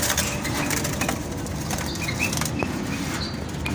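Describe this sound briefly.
Diamond doves flapping their wings in a wire cage as a hand reaches in and catches one, with short clatters and a few brief high bird chirps.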